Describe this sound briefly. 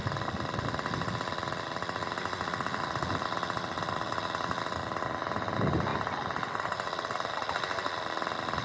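Loud, steady running of construction machinery with a rapid hammering beat, heard throughout, with a few dull knocks at times.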